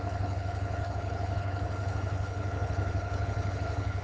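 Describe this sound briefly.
An abra water taxi's engine running steadily while the boat is under way, heard from aboard: a deep, unbroken drone with a steady higher hum above it.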